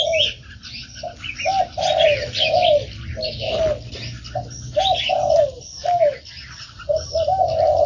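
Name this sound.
dove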